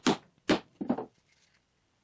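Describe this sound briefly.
Claw hammer driving nails into wooden blocks, in rapid runs of sharp blows with pauses between them.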